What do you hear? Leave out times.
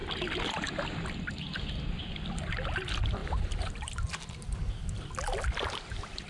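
Kayak paddle strokes: the paddle blades dipping and water splashing and dripping in an irregular rhythm, with a low rumble swelling at times.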